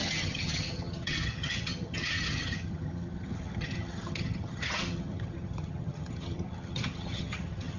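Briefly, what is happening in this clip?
Wooden toy trains and track pieces clicking and clattering irregularly as they are handled, over a faint steady low hum.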